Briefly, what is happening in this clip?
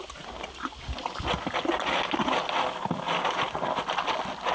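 A horse eating pelleted feed from a plastic tub: irregular crunching of the pellets as it chews and noses through them, with rustling against the tub.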